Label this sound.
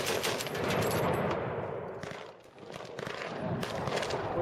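machine gun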